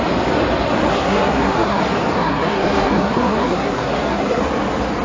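Handheld gas torches blasting flame onto a large hot glass sculpture: a loud, steady rushing noise that drops off abruptly near the end.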